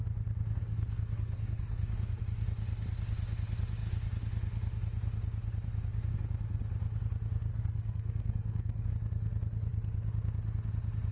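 Off-road vehicle engine running steadily as it rides a dirt trail, a low, even drone that does not change much in pitch.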